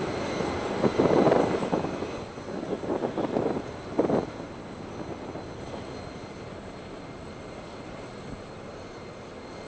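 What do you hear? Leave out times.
Steady rushing outdoor noise of engines at an airport apron.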